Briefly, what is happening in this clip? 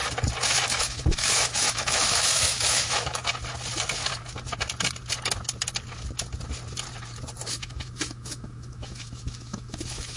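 Window tint being worked onto the wet inside of a windshield: long bursts of hissing and rubbing against the glass, with a couple of sharp knocks, over a steady low hum.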